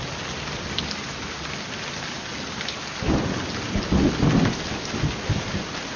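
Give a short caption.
Steady rain falling.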